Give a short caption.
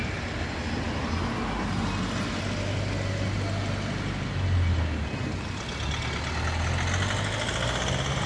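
Street traffic.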